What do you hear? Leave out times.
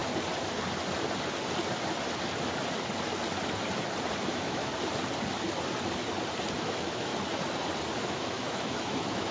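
Turbulent, shallow stream rushing over stones and small rapids: a steady, even water noise that does not change.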